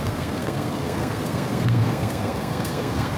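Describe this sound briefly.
Steady rain falling on a wet city street, with people talking nearby.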